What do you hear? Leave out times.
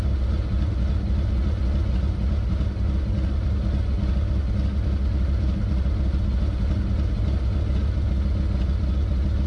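Harley-Davidson FXRT's V-twin engine idling steadily while the motorcycle waits at a traffic light.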